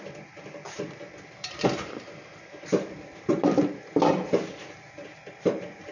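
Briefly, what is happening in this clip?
Steel kitchen utensils knocking and clattering: bowls, spoons and a steel pot handled and set down in a string of sharp knocks.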